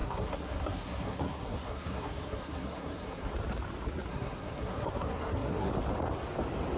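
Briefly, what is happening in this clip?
Wind buffeting the microphone on the open deck of a ferry under way: a steady low rush with frequent irregular gusts.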